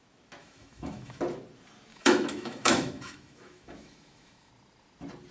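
Metal mounting bracket being handled and slid on a pickup truck bed: a string of short scrapes and knocks, with two louder clatters close together about two and a half seconds in.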